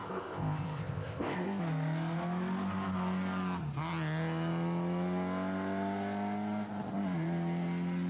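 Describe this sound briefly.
Race car engines at full throttle in several separate passes, each rising in pitch through the gears and dropping at every shift. First comes an Alfa Romeo Alfetta GTV.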